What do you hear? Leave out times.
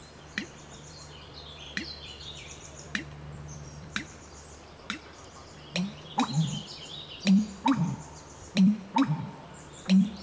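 American bittern's booming 'pump-er-lunk' call.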